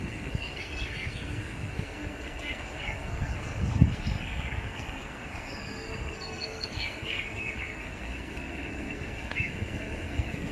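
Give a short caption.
Several wild birds calling in the trees, with short chirps and whistled notes scattered throughout, over a steady high hiss.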